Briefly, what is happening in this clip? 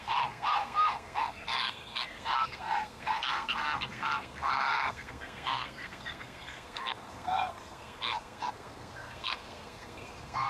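Geese honking.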